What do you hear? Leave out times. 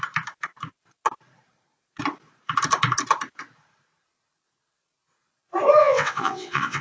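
Typing on a computer keyboard in several quick bursts of keystrokes, with short pauses between them.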